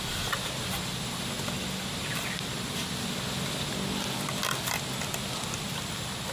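Twine being wrapped and pulled tight around crossed wooden poles in a lashing: a few short clicks and scrapes of cord and hands on bark, the loudest a quick cluster about four and a half seconds in, over a steady forest background.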